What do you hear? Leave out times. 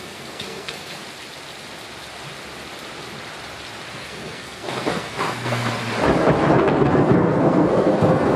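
Steady rain falling.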